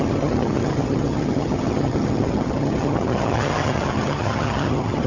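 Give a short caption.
ATV engine running steadily at cruising speed while being ridden, a constant low hum.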